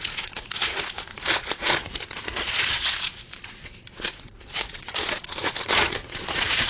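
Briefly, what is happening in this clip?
Trading card pack wrappers crinkling and rustling in irregular bursts as sealed packs are handled and cards are sorted.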